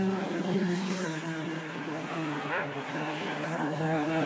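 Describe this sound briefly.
Several banger racing cars' engines running hard together, their pitch rising and falling as they rev and lift off, with tyres skidding on the track.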